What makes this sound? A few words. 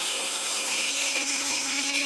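miter saw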